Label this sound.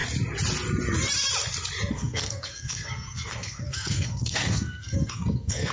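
goat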